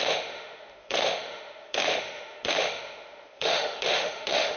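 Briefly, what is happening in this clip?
Rapid handgun fire.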